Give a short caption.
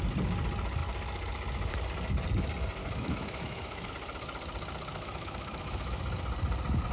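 New Holland tractor's diesel engine running while it works a hydraulic front loader, raising the bucket high. The sound swells and eases.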